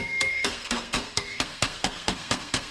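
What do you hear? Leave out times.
Hammer and dolly striking the sheet steel of a rusty car door panel to work out oil-canning.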